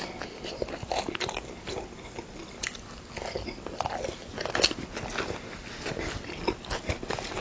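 A person chewing a crunchy mouthful close to the microphone: soft, irregular crunches and mouth sounds, with a couple of sharper crunches about two and a half and four and a half seconds in.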